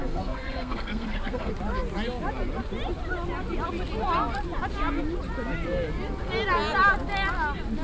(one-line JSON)
{"title": "Düsseldorf, am Schürberg, Schlittenhang - düsseldorf, am schürberg, schlittenhang", "date": "2009-01-12 16:32:00", "description": "Ein Sonntag im Winter, mittags am prominenten Rodelhang der Region, grösseres Volksaufkommen am zentralen Abfahrtshügel\nsoundmap nrw - topographic field recordings, listen to the people", "latitude": "51.27", "longitude": "6.86", "altitude": "97", "timezone": "Europe/Berlin"}